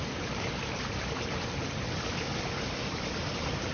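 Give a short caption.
Flowing water in a shallow garden stream: a steady, even rush without a break.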